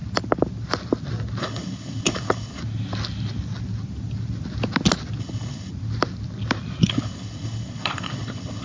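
Irregular sharp clicks and faint scraping of a small tool and fingers working on a toy train's circuit board, picking glue off the wires, over a steady low hum.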